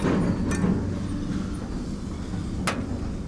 Sound effects > Objects / House appliances
Junkyard Foley and FX Percs (Metal, Clanks, Scrapes, Bangs, Scrap, and Machines) 93
Ambience, Atmosphere, Bang, Bash, Clang, Clank, Dump, dumping, dumpster, FX, garbage, Junk, Junkyard, Machine, Metal, Metallic, Perc, Percussion, rattle, Robotic, scrape, Smash, trash, tube, waste